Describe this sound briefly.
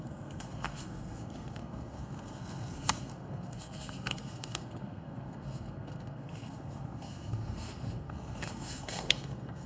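Paper instruction sheet rustling and crinkling as it is held and bent, with a few sharp crackles.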